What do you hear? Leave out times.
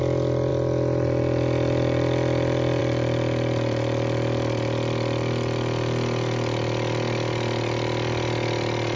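Small single-cylinder engine of a homemade plastic-drum boat running steadily under way, driving the propeller.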